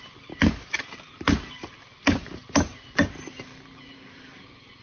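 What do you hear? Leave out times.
Wood being chopped by hand: a run of quick, light cuts.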